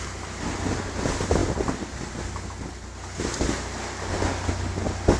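Wind buffeting the microphone over the steady low drone of a boat's engine, with irregular soft bumps and knocks.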